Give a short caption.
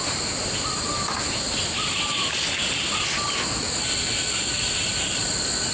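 Forest insects trilling steadily at two high pitches.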